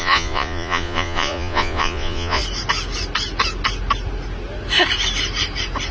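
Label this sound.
laughter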